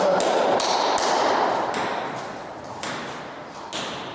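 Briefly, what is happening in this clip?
Table tennis balls clicking.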